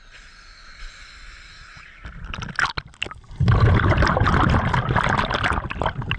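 Water lapping at the surface, then splashing as the camera goes under about two and a half seconds in. After that comes a loud underwater rush and bubbling as the divers descend.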